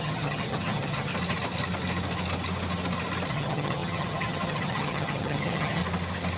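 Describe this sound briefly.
An engine running steadily at a constant speed: a low, even hum with a noisy layer above it.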